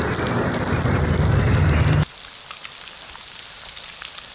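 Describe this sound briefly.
Battered chicken pieces deep-frying in hot oil in an iron kadai, a loud, steady sizzle.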